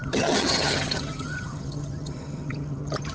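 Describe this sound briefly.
A hooked jelawat (sultan fish) thrashing at the water's surface.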